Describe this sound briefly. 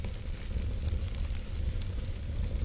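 Wood fire burning in a fireplace: a steady hiss and low rumble with scattered sharp crackles and pops.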